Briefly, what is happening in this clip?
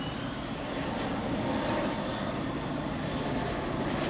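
PD-14 turbofan engines of an MS-21-310 airliner on a low gear-down pass, a continuous jet rumble with a high whine.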